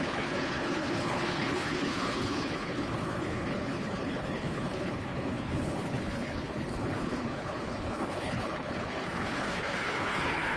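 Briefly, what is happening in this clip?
Double-deck TGV high-speed train running past: a steady loud rolling of wheels on rail with a faint hum.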